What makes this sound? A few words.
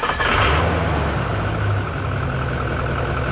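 diesel engine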